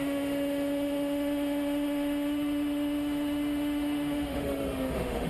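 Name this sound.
car engine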